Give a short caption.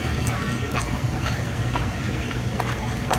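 Pool water lapping and splashing gently as children swim.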